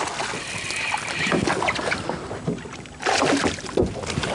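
Water splashing as a hooked tripletail thrashes at the surface, with a louder flurry of splashing about three seconds in as a landing net is dipped under it and scoops it.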